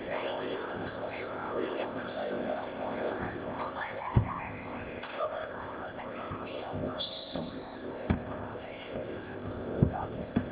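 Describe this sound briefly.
Basketball bouncing on a hardwood gym floor during play, with voices echoing around a large gym. Short high-pitched squeaks are scattered through, typical of sneakers on the court.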